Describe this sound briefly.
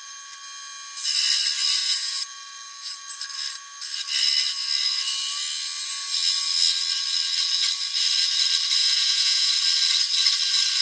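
Scroll saw running and its blade cutting through sheet aluminium.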